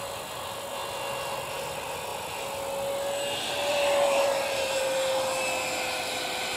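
Electric ducted fan of a Freewing F9F Panther model jet whining steadily as it flies overhead. It grows louder to a peak about four seconds in, then drops a little in pitch as it passes and moves away.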